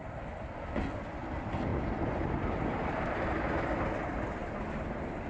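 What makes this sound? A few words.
diesel locomotive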